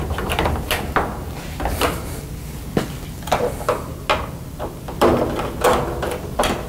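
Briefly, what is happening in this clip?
Hand Phillips screwdriver tightening screws into a washing machine's console end caps: faint, irregular clicks and ticks of the bit and screw.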